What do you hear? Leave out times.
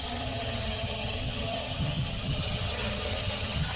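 Hexacopter's six electric motors and propellers buzzing in flight, the pitch wavering up and down with throttle changes.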